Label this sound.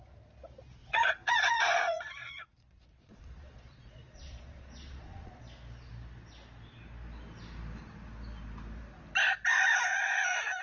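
rooster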